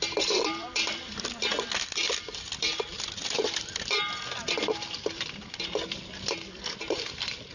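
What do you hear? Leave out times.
A long metal skimmer spoon stirring chopped onions, tomatoes and dried chillies in oil in an aluminium pot.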